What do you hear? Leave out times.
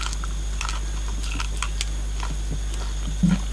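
Steady high drone of forest insects.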